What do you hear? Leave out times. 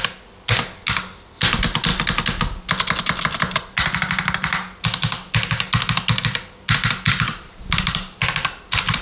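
HyperX Alloy MKW100 mechanical keyboard with red linear switches being typed on: a few single keystrokes.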